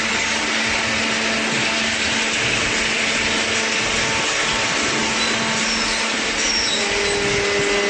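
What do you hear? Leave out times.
Industrial baling machinery running.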